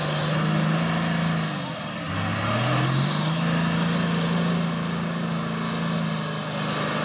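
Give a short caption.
Toyota Land Cruiser 40-series 4x4's engine revving under load as it churns through mud and shallow water.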